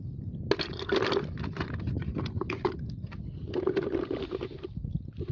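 Crunching and clinking of dead coral rubble and seashells on an exposed reef flat, in a quick, irregular run of sharp clicks.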